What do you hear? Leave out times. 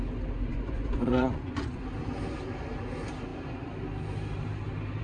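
John Deere 6155M tractor's six-cylinder diesel engine running steadily under way, heard from inside the cab as a low rumble.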